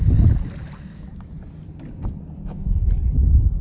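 Low rumble of wind buffeting the microphone, loudest at the start and again near the end, with a few faint clicks.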